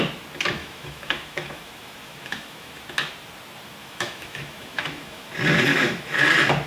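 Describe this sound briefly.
Homemade plywood quick-release vise mechanism being worked by hand.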